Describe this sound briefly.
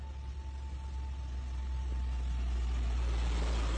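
Motor vehicle on a wet road.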